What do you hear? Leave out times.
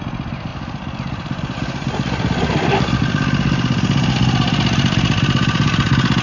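Single-cylinder Tillotson 225 racing engine on a homemade dirt bike, running under throttle as the bike is ridden across a field.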